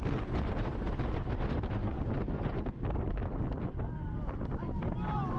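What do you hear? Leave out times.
Roller coaster train running at speed along its track, with wind buffeting the onboard microphone throughout.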